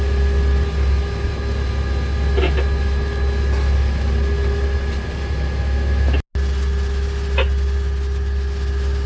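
Pilot boat's engines droning steadily while underway, heard on board: a low hum with a few steady whining tones over it. The sound drops out for an instant about two-thirds of the way through.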